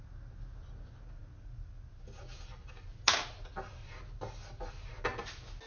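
A thin fibreboard strip handled and set down on a metal router table plate: a scatter of light taps and clicks in the second half, the sharpest about three seconds in, over a low hum that cuts off near the end.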